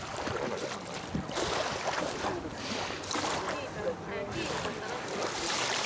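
Small sea waves washing onto a sandy beach in repeated soft swells, with people talking faintly in the background.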